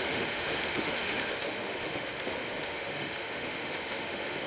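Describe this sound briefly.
Buell 1125R sport bike's V-twin engine running at road speed under steady wind rush and road noise on the microphone.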